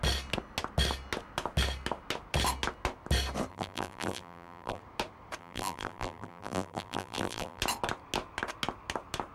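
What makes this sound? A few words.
clicking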